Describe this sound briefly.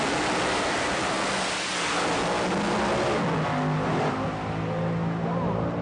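Supercharged fuel funny car engine running.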